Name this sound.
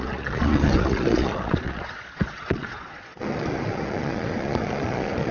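stream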